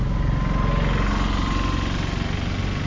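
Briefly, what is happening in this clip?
City road traffic: motorcycles and cars passing close by over a steady traffic rumble.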